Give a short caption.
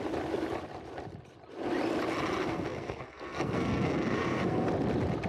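Radio-controlled car driving over gravel, heard from a camera riding on the car.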